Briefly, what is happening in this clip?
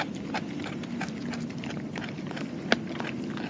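A dog chewing raw food, pork skin among it, from a glass bowl.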